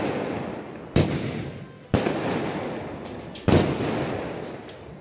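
Aerial firework shells bursting: three sharp bangs, the second about a second after the first and the third a second and a half later, each fading away slowly.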